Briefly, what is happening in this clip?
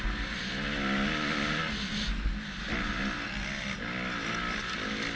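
Dirt bike engine revving, its pitch rising and falling over and over as the rider works the throttle, with wind rushing over the helmet camera's microphone.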